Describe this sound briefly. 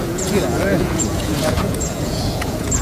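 Several men's voices talking indistinctly in the background.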